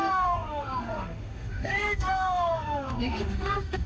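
A small child's high voice in long, falling wails, three of them about two seconds apart, over the low rumble of the car's engine and road noise inside the cabin.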